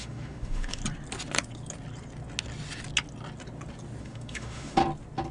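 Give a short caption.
Chewing of bossam and kimchi, with scattered light clicks and taps of wooden chopsticks against the food containers.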